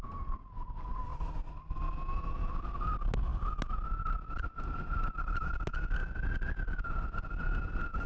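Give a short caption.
Kawasaki Z400 (399 cc parallel twin) motorcycle riding at steady city speed, with heavy wind rumble on the microphone and a steady high whine that drifts slowly up and down.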